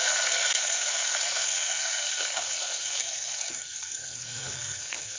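Sliced onions with cinnamon, bay leaf and cloves sizzling in hot oil in an unglazed clay pot as a metal ladle stirs them. The sizzle is steady, easing off slightly towards the end, with a few faint clicks.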